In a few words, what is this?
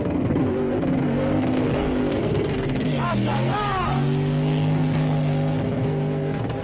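SUV engine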